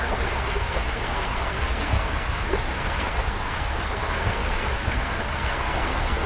Vilnius, Lithuania, under Raiteliu bridge
microphones under pedestrians bridge over river Vilnia
Vilniaus miesto savivaldybė, Vilniaus apskritis, Lietuva, 30 October 2021, ~17:00